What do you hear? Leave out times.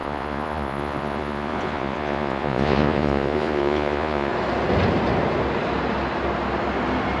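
ER2T electric multiple unit approaching on curved track: a steady rumble.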